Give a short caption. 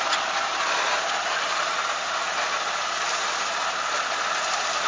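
A steady machine running noise, with rustling and scraping now and then as clogged rice straw is pulled by hand out of a combine harvester's cutting section.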